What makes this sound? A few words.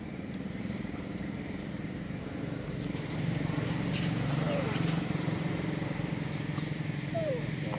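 motorbike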